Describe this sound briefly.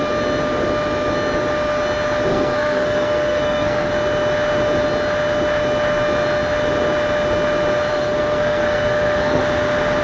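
Skyangel 50mm electric ducted fan running steadily in flight.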